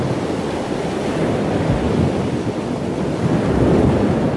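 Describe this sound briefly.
Sea waves washing ashore.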